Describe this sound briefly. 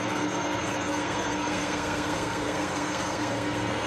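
Vibratory hammer on an RTG RG 19 T piling rig driving steel sheet piles.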